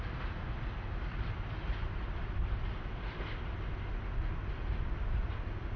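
Loaded freight train of flat wagons rolling along the line out of sight: a steady low rumble.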